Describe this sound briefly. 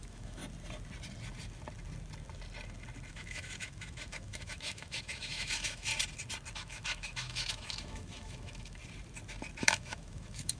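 Small scissors snipping through the leathery shell of a ball python egg, with the shell rustling in the fingers.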